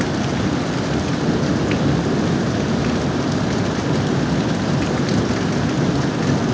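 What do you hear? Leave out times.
Thunderstorm rain falling steadily, with scattered drops ticking near the microphone.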